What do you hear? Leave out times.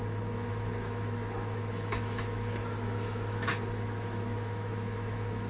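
A steady low hum from a running machine, unchanging throughout, with a few light clicks and taps scattered through it.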